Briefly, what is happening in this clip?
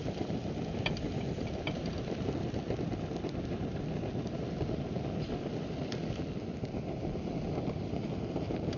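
Egg-filled bread slices frying in oil in a cast iron pan.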